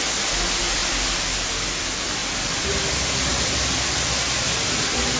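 Steady rushing hiss of falling water, such as a waterfall.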